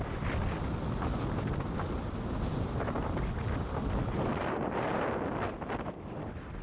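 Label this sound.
wind and surf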